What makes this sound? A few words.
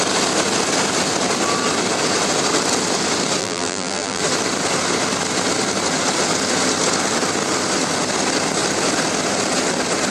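aircraft engine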